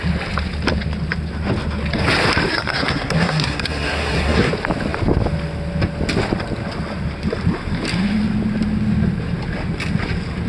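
Fishing boat's engine running steadily with a low hum, under wind on the microphone and sea noise, with scattered knocks and clicks on deck.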